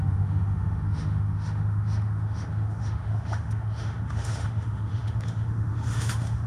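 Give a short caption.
Baitcasting reel being cranked to bring in line.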